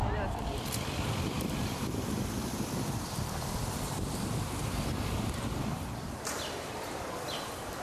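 Wind buffeting the microphone, a rough rumble that eases shortly before the end. A few short, high bird chirps come near the end.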